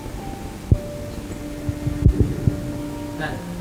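Handling noise from an acoustic guitar and its microphone setup: five or so sharp knocks and thumps, the loudest a little past halfway, with a few guitar strings ringing faintly on after the bumps.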